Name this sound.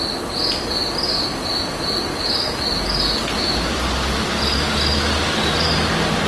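cricket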